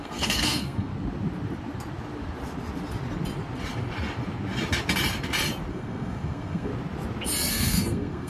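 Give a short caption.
Band saw blade teeth being sharpened.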